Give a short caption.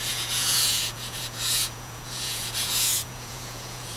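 Charcoal scratching and rubbing across drawing paper in short, irregular strokes, over a steady low hum.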